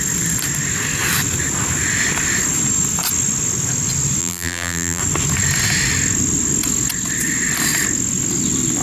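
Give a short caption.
Outdoor summer ambience: a steady high insect drone with scattered short chirps, a low rumble underneath, and a few sharp clicks.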